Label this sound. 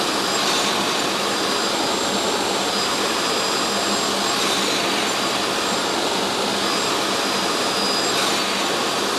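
table saw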